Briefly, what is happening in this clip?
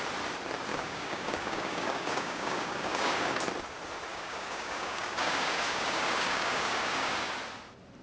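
Steady rain falling on a fabric retractable awning and the surfaces around it, an even hiss of rain with brief breaks where the shots change.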